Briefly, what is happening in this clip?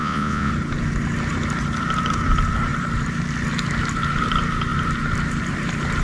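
Small boat engine running at a steady pace: a continuous low drone with a steady higher tone over it and a few light clicks.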